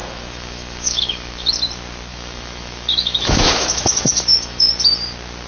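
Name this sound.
gunshot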